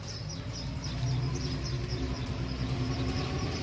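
A motor vehicle engine running with a steady low hum that grows a little louder about a second in. Over it, a short high chirp repeats about four times a second.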